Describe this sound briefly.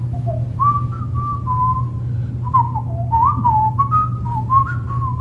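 A person whistling a tune: a string of short notes stepping up and down.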